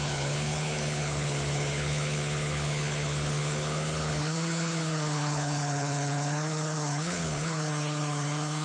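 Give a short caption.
Stihl MS461 two-stroke chainsaw with a 28-inch bar revving up to full throttle and cutting through green fir logs. The engine note holds high and steady, dipping briefly a few times as the chain loads in the cut.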